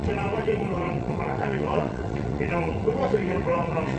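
Voices talking over a steady low running noise inside the cab of the Kalayang driverless airport skytrain.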